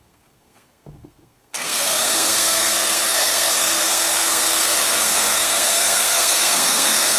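Handheld electric sander starts about one and a half seconds in after near silence, then runs steadily against a solid wood side piece, sanding it flush where it meets the centre piece.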